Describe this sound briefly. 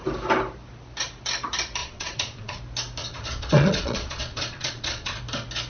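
A kitchen knife cutting food held in the hand over a plastic bowl.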